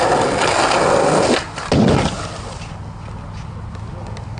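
Skateboard wheels rolling on asphalt, then two or three loud, sharp wooden clacks of the board about two seconds in, after which the rolling stops.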